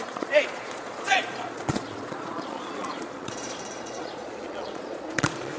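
Futsal match play: players' short shouts about half a second and a second in, and sharp thumps of the ball being kicked, the last one near the end as a shot is struck at goal, over a steady background hiss.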